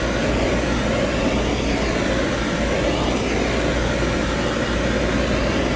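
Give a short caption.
Handheld gas pencil torch burning with a steady hiss while its flame heats a badge on a truck's body.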